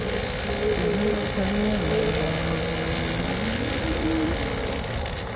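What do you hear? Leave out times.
Steady low rumble of wind and movement while riding a bicycle, under voices of people talking nearby.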